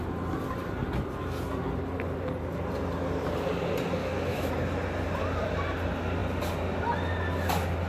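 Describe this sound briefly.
A steady low mechanical hum with faint voices, broken by a few short, sharp clicks.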